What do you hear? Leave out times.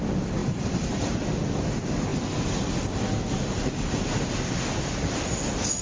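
Mixed freight train rolling past at close range: a steady rumble and clatter of steel wheels on the rails.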